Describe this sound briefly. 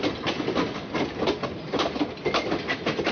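Century-old DL&W Boonton passenger coaches rolling past close by, their wheels clattering fast and steadily over the rail joints.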